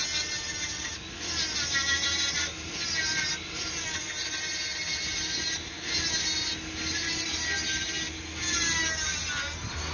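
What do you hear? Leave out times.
Die grinder with a conical grinding stone grinding down weld metal on a cast iron tractor transmission housing. It makes a high whine that glides up and down in pitch, with a few brief dips in level.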